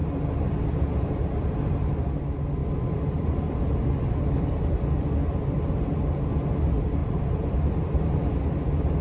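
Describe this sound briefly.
Steady low rumble of engine and tyre noise from a vehicle driving along at road speed, heard from inside the vehicle.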